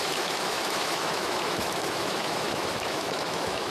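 Green banana slices deep-frying in a wok of hot oil: a steady, dense sizzle with small crackles from the bubbling oil.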